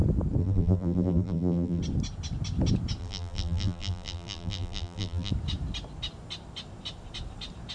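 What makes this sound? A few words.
bird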